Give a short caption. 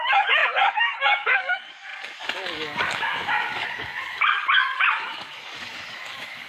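Hunting dogs yelping and baying in rapid, overlapping calls, the cry of dogs on a wild boar's trail.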